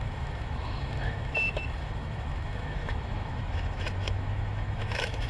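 Hands handling dug soil and dry fallen leaves, with a few light clicks and crackles, the sharpest a little before the end. A single short high beep sounds about one and a half seconds in.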